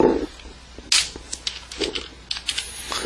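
A few separate keystrokes and clicks on a computer keyboard rather than steady typing, the loudest a little over half a second in.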